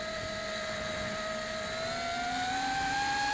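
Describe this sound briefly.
Martian II FPV racing quadcopter's brushless motors and propellers whining steadily, recorded close-up from the onboard camera.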